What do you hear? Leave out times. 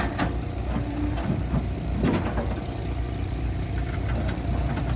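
Tata Hitachi Zaxis 120H excavator's diesel engine running steadily while the machine works a heavy boulder, with a few sharp knocks.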